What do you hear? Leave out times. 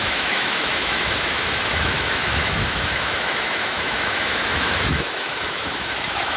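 Waterfall rushing, a steady dense roar of falling water.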